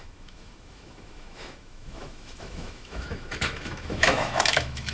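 Footsteps and a front door being unlatched and opened: a short click at the start, then a cluster of sharp clicks and rattles about four seconds in, with a low steady rumble coming in behind them.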